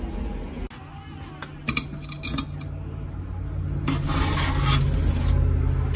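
Metal spatula scraping along a parchment-lined baking sheet as it slides under a baked scone and lifts it, with a few light metal clinks on the pan a couple of seconds earlier and a sharp click near the end.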